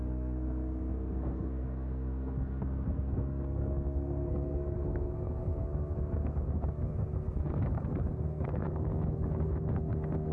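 Small fishing boat's motor running steadily under way, its pitch creeping up slightly. From about seven and a half seconds in, gusts of wind on the microphone add rough rumbling.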